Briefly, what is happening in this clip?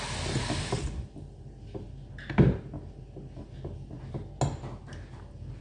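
A metal fork clicking and scraping against a plate while eating, in scattered single clicks.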